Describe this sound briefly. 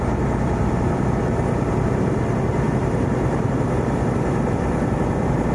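Semi truck on the road: steady engine drone and road noise heard from the cab while driving.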